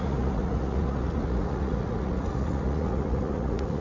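Steady low rumble of road and engine noise inside a moving car's cabin, with a faint steady hum.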